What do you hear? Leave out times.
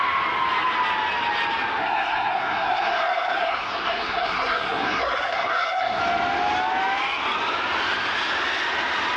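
Lockheed C-5A Galaxy's four General Electric TF39 turbofans whining loudly on landing.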